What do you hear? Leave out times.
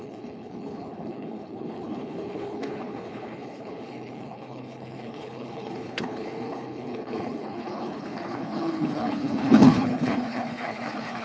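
Yamaha 200 HPDI two-stroke outboard running on a flats boat as it comes closer.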